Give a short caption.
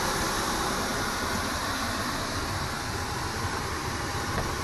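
Steady low rumbling background noise.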